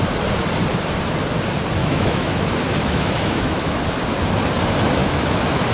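Steady rushing noise with no distinct events, fading a little near the end.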